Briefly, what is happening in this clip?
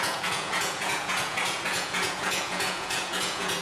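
1998 Harley-Davidson Fat Boy's Evolution V-twin idling through fishtail exhaust pipes, a loud, steady run of rapid exhaust pulses.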